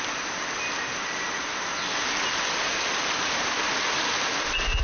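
Steady rain falling on rainforest foliage, an even hiss. Near the end a deep, low rumble sets in.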